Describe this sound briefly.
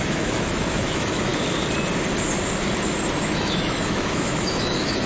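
Waterfall and river water rushing steadily, an even noise with no breaks.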